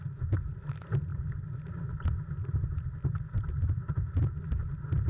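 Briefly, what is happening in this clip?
Wind buffeting an action camera's microphone on the deck of a planing windsurf board, with spray and chop splashing against the board.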